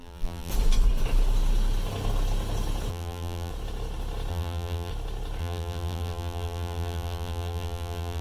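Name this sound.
diesel engine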